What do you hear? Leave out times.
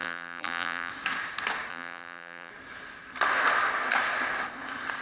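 Ice hockey skates scraping and carving on the ice in front of the net, with sharp stick-and-puck clacks.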